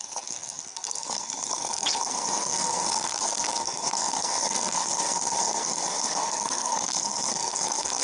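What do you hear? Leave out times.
Wind and road noise from a bicycle ride, played back fast along with the fast-motion footage.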